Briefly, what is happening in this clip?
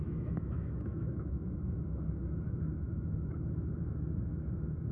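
Low, steady rumble of a Class 170 Turbostar diesel multiple unit heard from inside the carriage as it draws into and stands at the platform.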